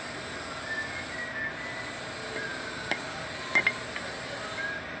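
A few sharp metal-on-metal clinks as steel pieces are struck or set down on a small steel plate stand: one about three seconds in, then a quick double just before four seconds.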